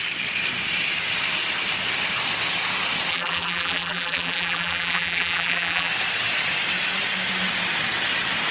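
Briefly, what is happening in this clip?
Several battery-powered TOMY/Trackmaster toy trains running on plastic track, their small motors and gears whirring and the wheels rattling over the track.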